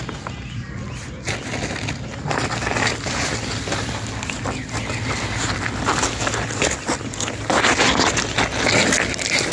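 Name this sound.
pebbles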